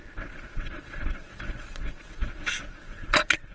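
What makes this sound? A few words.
footsteps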